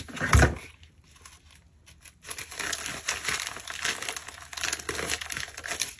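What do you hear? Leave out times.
Scissors snipping into a small plastic packet.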